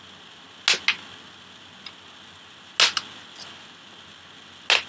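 Glass ink bottles set down one by one on a hard tabletop: sharp clacks in three close pairs, about two seconds apart.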